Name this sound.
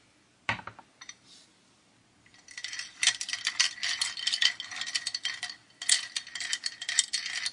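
glass jar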